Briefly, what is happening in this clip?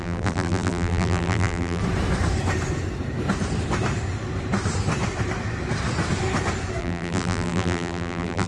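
Empty intermodal freight cars of a Norfolk Southern train rolling past at close range. Their steel wheels give a steady rumble and a running clickety-clack as the wheelsets cross rail joints.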